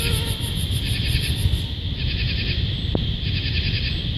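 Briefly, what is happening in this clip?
Twilight chorus of cicadas and other insects.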